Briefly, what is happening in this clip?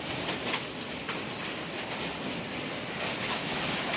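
Indian Railways express passenger coaches rushing past at speed on the adjacent track of a steel truss bridge, heard close up: a steady, loud rumble of wheels on rail with rapid clickety-clack from the wheels striking rail joints.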